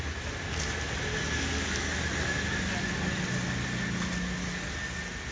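A low, steady engine hum from a motor vehicle, growing a little stronger in the middle.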